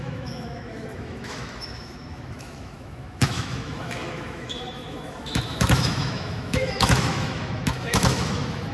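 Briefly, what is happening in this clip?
Volleyballs being struck and bouncing on a hardwood gym floor.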